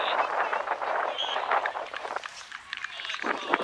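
Indistinct, distant voices of players and spectators calling out across an outdoor soccer field, none of it clear speech.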